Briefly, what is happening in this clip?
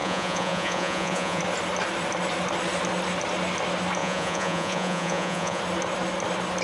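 Home-built gamma-type yoke-drive Stirling engine running steadily, its yoke linkage and piston giving a regular light ticking knock with each turn of the flywheel, over a steady low hum.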